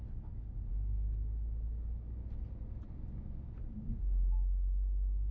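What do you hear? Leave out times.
Scania S500 truck's V8 diesel engine running under way, heard from inside the cab as a steady low drone that swells slightly a couple of times.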